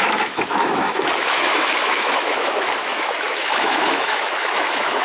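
Shallow, rocky creek water running, with splashes, including a few short sharp splashes about half a second to a second in.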